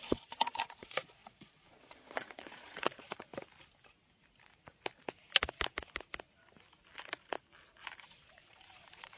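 Plastic crinkling and scattered sharp clicks and taps from handling a clear plastic container of powder over a steel plate of cooked rice, while fishing bait is being mixed. There is a quieter lull in the middle.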